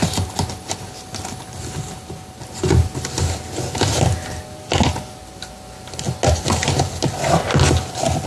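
Small plastic slime containers being picked up and set down on a tile floor: scattered light knocks and clacks, a second or so apart.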